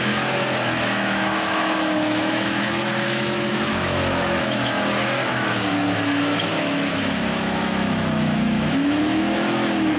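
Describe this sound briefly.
Holden V8 engine of a VN Commodore wagon held at high revs through a burnout, the rear wheels spinning on the bitumen. The engine pitch wavers up and down as the throttle is worked.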